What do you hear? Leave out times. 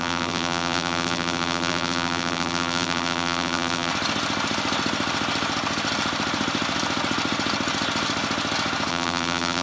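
Homemade belt-driven circular saw bench ripping a plank of teak heartwood, the blade's cutting whine over the steady running of the drive.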